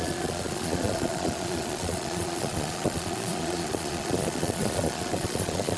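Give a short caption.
Treadmill motor driving an evaporative cooler's blower through a V-belt, running at under half its speed setting: a steady hum with the blower's air rush.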